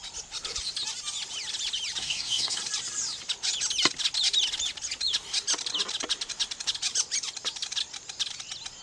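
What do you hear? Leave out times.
A colony of weaver birds chattering at their nests.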